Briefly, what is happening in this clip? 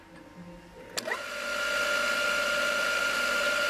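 Drilling and milling machine running with a steady motor-and-gear whine.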